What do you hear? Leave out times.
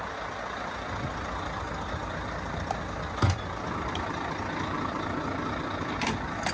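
Heavy diesel truck engine idling steadily on a Mercedes-Benz Actros suction and jetting truck.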